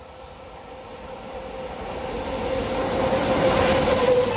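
WAP-7 electric locomotive and its passenger train running through a station at speed. The rumble and wheel noise swell as it comes up and passes close, with a steady whine throughout, and its horn starts right at the end.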